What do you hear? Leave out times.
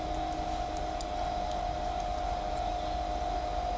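A steady mechanical hum holding one constant tone, with a low rumble underneath and a few faint clicks.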